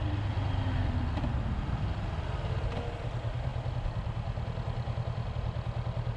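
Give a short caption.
Honda 400X motorcycle's 399 cc parallel-twin engine running steadily under way, with wind and road noise.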